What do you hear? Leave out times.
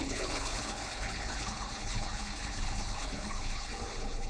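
Toilet flushing.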